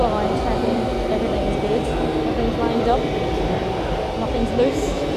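Speech over a steady mechanical hum with a constant high tone underneath.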